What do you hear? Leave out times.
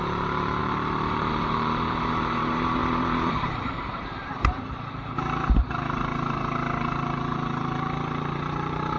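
Go-kart engine running at speed, its pitch rising and falling as it accelerates and slows through the corners, with a few sharp knocks and clatter along the way.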